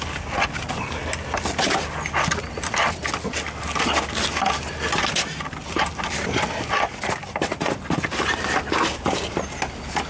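Irregular clicks, knocks and creaks as the screw clamp of a wooden bending former is wound tight, forcing boiled greenwood chair legs into a curve under pressure.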